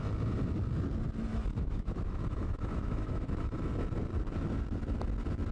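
Regulmoto T-Leopard 300's 174MN single-cylinder 300 cc engine running under steady acceleration in fourth gear from about 70 km/h, with wind rushing over the microphone.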